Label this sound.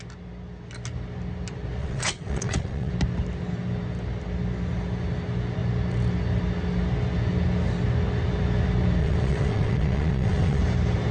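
ventilation fan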